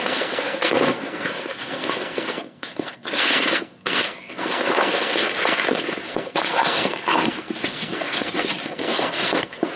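Crinkling and rustling of a Tom Bihn Monster Truck fabric tote as it is unfolded and handled, full of sharp crackles, with a denser swishing rustle a little after three seconds in.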